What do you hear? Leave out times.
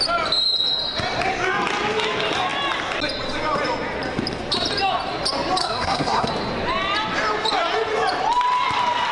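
Voices of spectators and players shouting and talking over one another in a reverberant school gym during a basketball game, with a basketball bouncing on the hardwood court.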